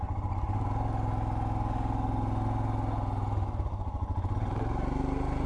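Royal Enfield Himalayan 411's single-cylinder engine running with an even low pulsing beat as the motorcycle gets under way. Its note rises a little about half a second in and shifts again near the end.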